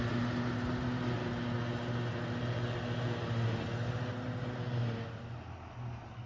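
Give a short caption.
John Deere 6710 self-propelled forage harvester running steadily at working speed as it blows chopped grass silage into a trailer.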